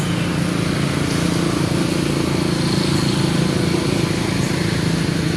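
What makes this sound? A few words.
engine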